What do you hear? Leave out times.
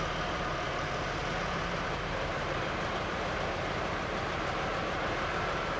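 ST44 (Soviet-built M62) diesel locomotive's two-stroke V12 engine running steadily.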